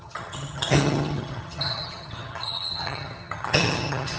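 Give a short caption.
Table tennis being played in a hall: ping-pong ball hits.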